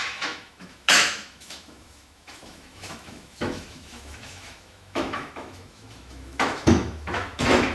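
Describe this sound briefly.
A door being handled and shut: irregular knocks and clatter in clusters.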